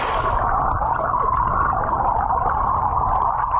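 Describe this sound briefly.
Rushing water of a small mountain stream.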